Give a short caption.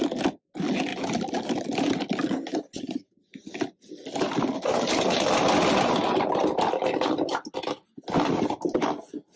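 Dozens of small plastic PocketBac hand-sanitizer bottles clattering and sliding as they are tipped out of a woven storage bin onto a wooden floor. The clatter comes in several bursts.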